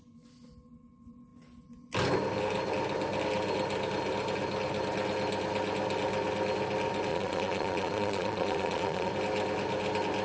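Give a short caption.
A few light clicks as the lathe's tool post is set by hand.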